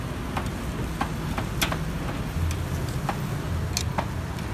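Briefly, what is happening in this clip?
Steady low rumble of engines and street noise with scattered light clicks.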